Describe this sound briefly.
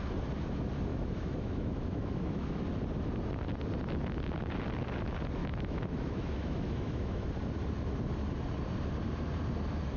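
Heavy wind rush over the microphone of a BMW R1200GS Adventure LC on the move, with its flat-twin boxer engine running underneath.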